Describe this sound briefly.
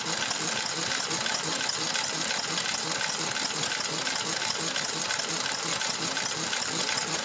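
Stover Type K hopper-cooled stationary engine running steadily. Its strokes clatter in a fast, even beat with no missed beats.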